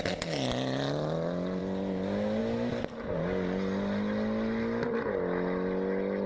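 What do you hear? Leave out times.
Tuned Mitsubishi Lancer Evolution X on E85.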